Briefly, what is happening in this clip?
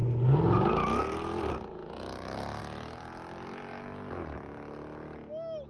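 Jeep Grand Cherokee's V8 revving hard as it launches and accelerates away.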